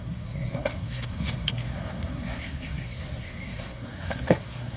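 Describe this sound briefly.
A hammer tapping small bamboo stakes into dry ground: one sharp knock early on.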